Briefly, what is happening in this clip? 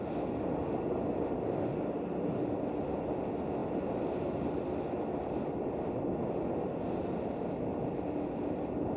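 KTM 990 Adventure's V-twin engine running steadily at riding speed, mixed with wind rushing over a helmet-mounted camera's microphone.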